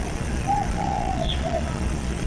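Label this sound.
dove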